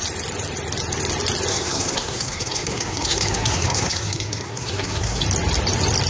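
Garlic cloves sizzling in hot cooking oil in a pot, a steady hiss with many small crackles. A low steady hum grows louder over the last few seconds.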